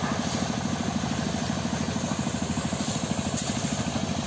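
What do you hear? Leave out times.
Stone-crushing machinery running steadily and loudly.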